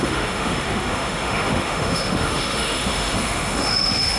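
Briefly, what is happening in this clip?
Continuous rattling, rumbling mechanical noise with many small knocks and faint high squeals.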